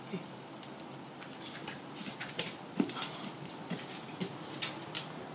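Boxer dog jumping and snapping at soap bubbles. Faint, irregular clicks and taps come from its claws on the patio and its jaws snapping, several a second from about two seconds in.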